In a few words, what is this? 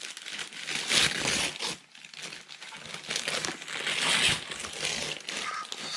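wrapping paper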